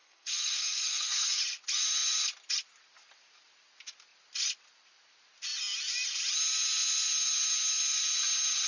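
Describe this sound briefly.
Electric drill boring holes through a thin wooden plate.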